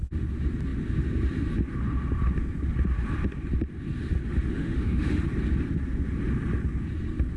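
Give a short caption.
Wind buffeting an action camera's microphone with a low, uneven rumble.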